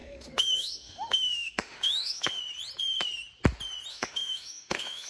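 A whistling firework shooting off a rapid string of shots, starting about half a second in. Each shot is a sharp crack followed by a shrill whistle that rises in pitch and then holds, at roughly two shots a second.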